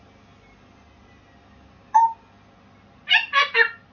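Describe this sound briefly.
African grey parrot giving short calls.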